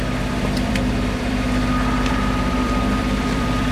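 A sailing yacht's inboard engine running steadily while motoring in calm weather, with an even, fast-pulsing drone.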